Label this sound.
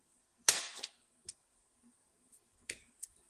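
impact wrench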